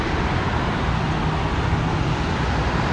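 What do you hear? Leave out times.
Twin-engine jet airliner on final approach: a steady rushing engine noise that slowly grows louder as the aircraft comes closer.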